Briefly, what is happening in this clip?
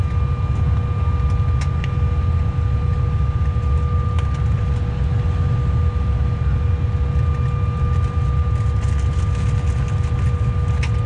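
Cabin sound of a CRJ900 jet: a steady whine with an air rush.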